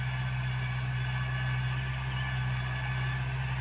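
Iseki NT 548F tractor's diesel engine running steadily as it pulls a bed-forming implement through the field, a constant low drone.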